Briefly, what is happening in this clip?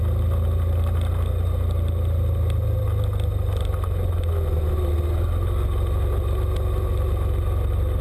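An ATV engine running steadily under load as the machine drives through shallow trail water, a loud low rumble throughout.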